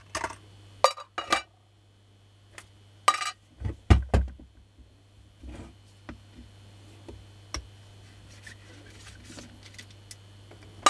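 Small metal parts and hand tools being handled on a workbench: irregular clinks and clatters of screws and parts in a tin can, with a few heavier knocks about four seconds in. A low steady hum runs underneath.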